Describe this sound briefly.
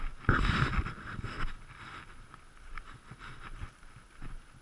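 Handling and walking noise.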